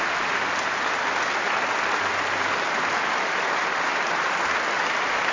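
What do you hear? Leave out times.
Audience applauding, a steady, sustained clapping that holds evenly throughout.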